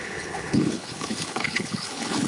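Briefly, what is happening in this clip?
Steel ladle stirring a thick curry in a metal pan over a wood fire, with a few sharp clicks of the ladle against the pan.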